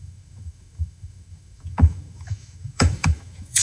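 A handful of short computer clicks, mouse and keyboard, picked up by a video-call microphone while screen sharing is being started. Faint at first, louder from about halfway through, over a faint low hum.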